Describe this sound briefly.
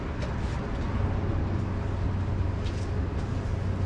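Pressure washer's gas engine running steadily, a constant low hum with a hiss over it and a few faint clicks.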